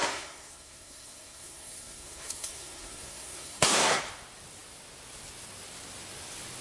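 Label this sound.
revolver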